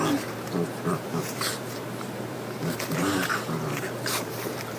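Small dog growling in play in short grumbles while wrestling with a cat: one at the start, one about a second in and a longer one about three seconds in, with light scuffling of fur and paws between.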